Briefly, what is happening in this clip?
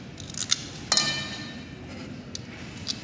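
Hand tools clinking and tapping on metal at an exposed motorcycle engine.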